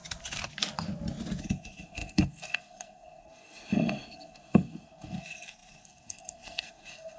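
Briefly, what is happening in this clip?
Carving knife slicing into a basswood block, short irregular cuts with sharp clicks as chips come off.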